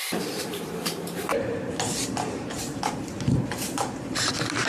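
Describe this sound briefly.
A hair dryer blowing steadily.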